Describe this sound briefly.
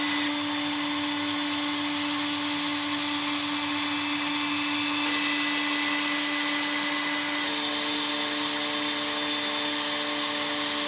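Micro CNC router spindle running steadily, a broken 60-degree bit etching shallow passes into plexiglass, with a constant whine over a hiss of cutting.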